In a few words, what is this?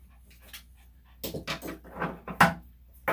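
dog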